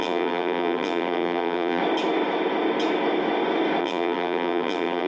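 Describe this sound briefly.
O scale model train rolling along its track: a steady rumble of the wheels on the rails.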